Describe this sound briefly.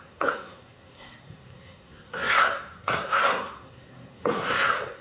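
A knife cutting through soft dough against a cutting board, with the dough pieces being handled: about six short scraping strokes, some starting with a sharp tap.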